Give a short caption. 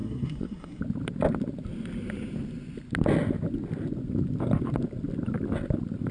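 Muffled underwater sound picked up by a camera in a waterproof housing: a steady low rumble of moving water, with scattered sharp clicks and knocks.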